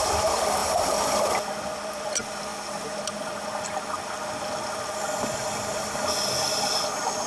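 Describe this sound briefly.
Underwater sound of scuba divers: a steady bubbling rush of exhaled air.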